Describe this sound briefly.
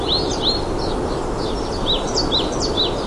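Small birds chirping and twittering in many short, quick calls throughout, over a faint steady background hiss.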